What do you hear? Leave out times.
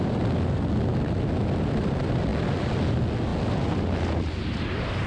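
Jump plane's engines and propeller wash running steadily, with wind buffeting the camera microphone at the open door.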